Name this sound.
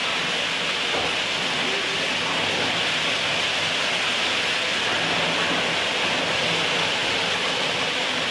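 press machine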